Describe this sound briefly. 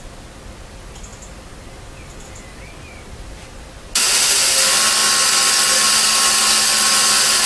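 FACIT N4000 paper tape punch punching out a copy of a tape.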